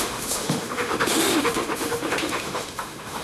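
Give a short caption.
A dog panting softly, with a few light clicks.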